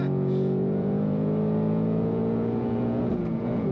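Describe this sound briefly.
2024 Ford Mustang Dark Horse's 5.0-litre Coyote V8 pulling under throttle, heard from inside the cabin.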